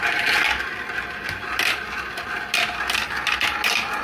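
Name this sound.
marbles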